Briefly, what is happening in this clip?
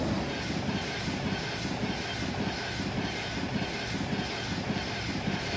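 A train passing close at speed, its wheels clattering rapidly over the rails.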